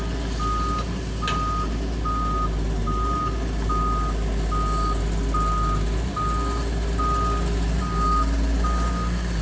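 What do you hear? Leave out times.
Doosan DX140W wheeled excavator's backup alarm beeping in a steady, evenly spaced series while it moves, over its diesel engine running.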